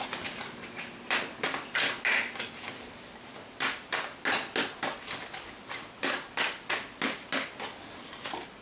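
Tarot deck being shuffled by hand: an irregular string of short, crisp card flicks and taps, a few a second.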